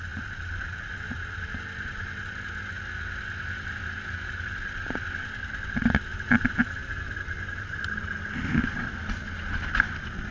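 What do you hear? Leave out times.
ATV engine idling with a steady low rumble and a constant whine.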